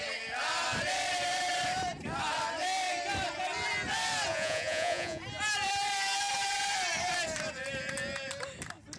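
A crowd of men and women chanting and shouting together in unison, holding each note for about a second, with a brief dip near the end.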